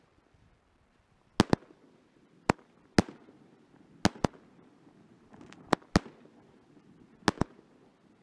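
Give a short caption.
16-shot consumer firework cake firing shot after shot.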